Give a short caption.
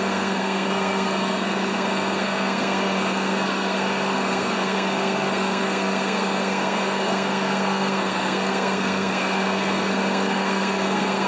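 Briggs & Stratton Quantum single-cylinder four-stroke engine on a Craftsman walk-behind mower, running steadily at a slightly low speed.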